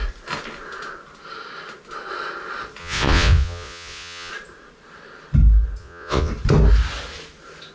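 Porcelain toilet being rocked and lifted off its floor flange, its base knocking heavily on the floor once about a third of the way in and twice more past the middle as it is shifted and set down, with lighter scraping and handling noise between the knocks.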